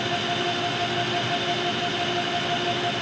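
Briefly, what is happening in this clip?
Metal lathe running steadily while turning a ductile iron workpiece, with a steady mechanical whine of several tones.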